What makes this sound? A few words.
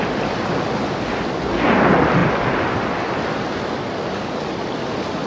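water splashing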